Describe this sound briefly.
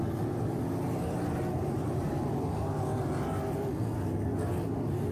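A field of 305 winged sprint cars racing on a dirt oval, their 305-cubic-inch V8 engines running loud and steady together, several pitches shifting up and down at once.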